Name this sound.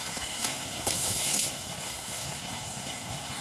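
frying pan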